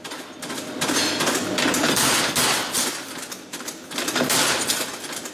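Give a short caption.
Power hammer pounding steel held in a forming tool, with rapid repeated blows that come in bursts and slow briefly between them.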